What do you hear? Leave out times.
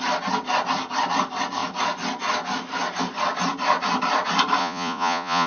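Steel hand file being draw-filed across a cast brass long-rifle butt plate clamped in a vise: a quick, even run of rasping strokes. This blends and smooths the casting's surface before sanding.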